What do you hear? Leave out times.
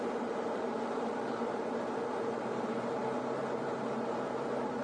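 Cabin noise of a Diamond DA-40 single-engine light aircraft during landing: the steady drone of its piston engine and propeller mixed with airflow noise.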